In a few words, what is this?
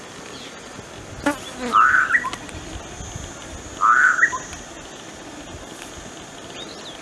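animal call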